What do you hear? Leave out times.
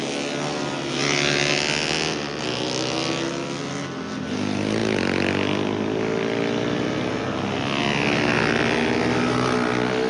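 Several racing motorcycles, a two-stroke Kawasaki Ninja among them, revving hard past one after another.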